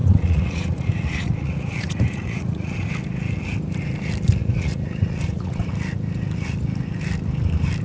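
Spinning reel being cranked to retrieve line, a repeated whirr that comes in short runs about half a second long, over a steady low rumble of wind and water.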